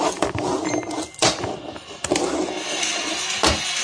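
A few sharp clicks and knocks of a toy fingerboard being flicked and set down on a small felt-topped table, with a light rustle of handling in between; the loudest click comes about one and a half seconds in, another shortly before the end.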